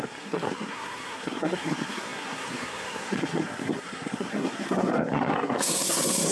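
Steel-frame tandem-axle truss trailer rolling over gravel, its frame and mast rattling and clanking. A sudden loud hiss starts near the end and fades.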